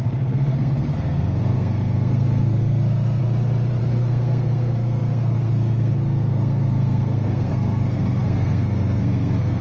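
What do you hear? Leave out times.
Motorcycle engine running while being ridden.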